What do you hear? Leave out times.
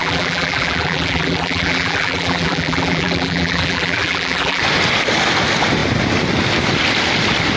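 Fast-flowing floodwater rushing past concrete and spilling over an edge, a steady unbroken wash of noise, with wind buffeting the microphone.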